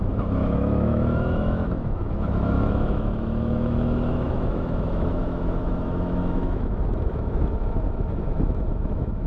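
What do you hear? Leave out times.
2007 Suzuki V-Strom 650's 645 cc V-twin engine on the road, heard from inside the rider's helmet over wind and road noise.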